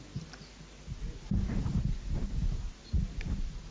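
Handheld microphone being picked up and handled: a run of dull, irregular thumps and rubbing through the PA, the loudest about one and a half seconds in, with a second group near the end.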